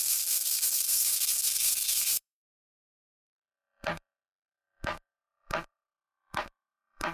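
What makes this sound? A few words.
knife chopping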